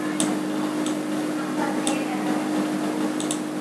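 A few faint computer mouse clicks, two of them in quick succession near the end, over a steady low electrical hum.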